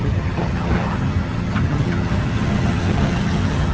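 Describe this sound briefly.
A motor vehicle engine running close by.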